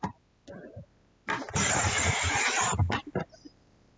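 A wavy-edge paper trimmer's cutting head pushed along its track, slicing a narrow wavy strip from patterned scrapbook paper. It starts with a click about one and a half seconds in, scrapes steadily for just over a second and ends with a couple of clicks.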